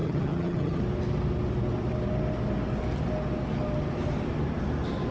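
Steady low rumble of grocery-store background noise, with a faint steady tone partway through.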